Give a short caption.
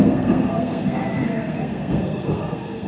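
Running sound of a Nagoya Municipal Subway 7000-series train heard inside the car: rumbling wheel and track noise under a whine from the traction motors that falls slowly in pitch as the train slows into the station.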